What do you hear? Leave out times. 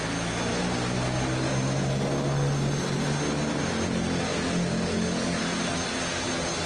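HK450GT Pro 450-size electric RC helicopter hovering on a test flight after a rebuild. Its motor and gears give a steady high whine over the whoosh of the rotor blades, and the lower drone shifts up and down in pitch as the helicopter holds its hover.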